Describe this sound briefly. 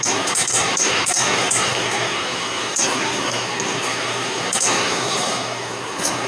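Computer keyboard keystrokes while editing code, scattered irregular clicks.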